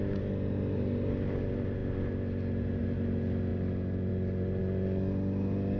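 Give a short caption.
Sport bike engine heard from on board under way.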